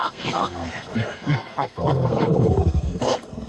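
Ape calling in a film soundtrack: a run of short calls, loudest and deepest between about two and three seconds in.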